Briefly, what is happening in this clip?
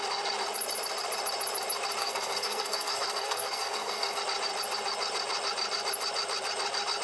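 Homemade drill driven by an old washing-machine motor through a gear reducer, running steadily under load as a half-inch bit cuts through thick steel plate: a steady whirr with a fine, fast ripple.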